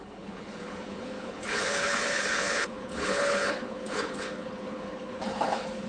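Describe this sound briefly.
Wire-feed MIG welder welding steel square tubing into a frame: several bursts of steady crackling arc sizzle.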